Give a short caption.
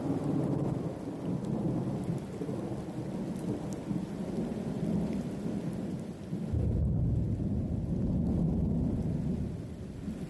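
Thunder rumbling over steady rain.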